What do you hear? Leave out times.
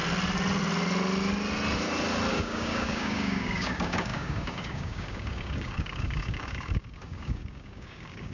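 Engines of a pickup truck and a stuck SUV revving under load as the truck pulls the SUV out of snow on a tow strap. The revving comes in two surges that rise and fall.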